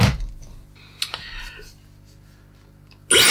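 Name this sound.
hair dryer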